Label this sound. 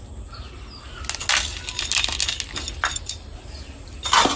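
soil and trowel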